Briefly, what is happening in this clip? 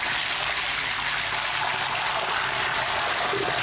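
Milky liquid poured from a pot into the metal bowl of a dough-kneading machine: a steady splashing pour that thins to a trickle.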